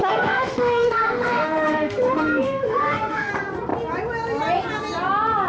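A group of young children's voices chattering and calling out over one another, high-pitched and overlapping.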